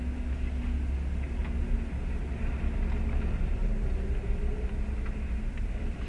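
Car engine idling steadily with a low hum, heard from inside the stationary car's cabin.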